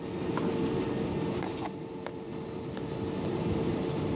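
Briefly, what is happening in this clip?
Cabin noise inside an Airbus A320 taxiing before takeoff.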